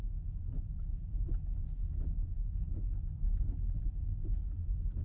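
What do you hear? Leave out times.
Car driving on a rough mountain road: a loud, steady low rumble with frequent short knocks and jolts.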